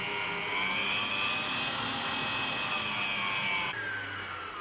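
Eurolux stand mixer's electric motor running steadily with a whine, its whisk beating cream and condensed milk in a steel bowl. About four seconds in it is switched off and the whine falls away as the motor spins down.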